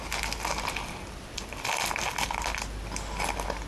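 Small clear plastic bag of Lego pieces crinkling as it is handled and opened by hand, in two spells of crackle: one about two seconds in and a shorter one near the end.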